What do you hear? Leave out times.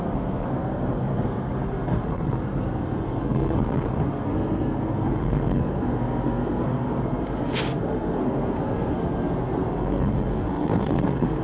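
Steady road noise heard from inside a moving car's cabin: the low rumble of engine and tyres at traffic speed.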